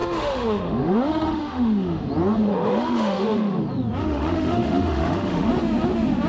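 Motorcycle engines being revved repeatedly. Their pitch climbs and drops in quick, overlapping blips about once a second, with more than one engine going at once.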